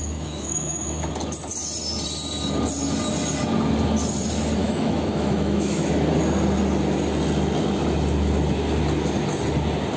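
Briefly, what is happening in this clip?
Garib Rath express train with an electric locomotive approaching and running past at speed, its coaches' wheels rumbling steadily over the track.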